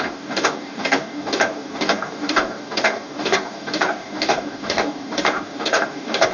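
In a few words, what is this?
tabbing machine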